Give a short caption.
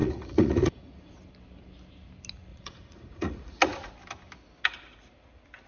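Hands handling a backup battery and its terminal connectors in the battery compartment of a LiftMaster garage door opener.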